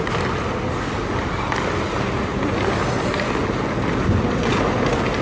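Ice hockey rink sounds: skate blades scraping on the ice under a steady hiss, with a few sharp clacks of sticks and puck.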